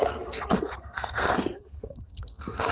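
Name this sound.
ice eating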